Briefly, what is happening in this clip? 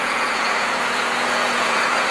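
HIMARS truck's diesel engine running as the truck moves on a transport aircraft's cargo ramp, amid a loud steady rush of noise with a high whine.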